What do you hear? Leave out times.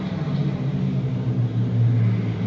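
The sound installation playing through outdoor speakers among the trees: a steady low drone of several held tones.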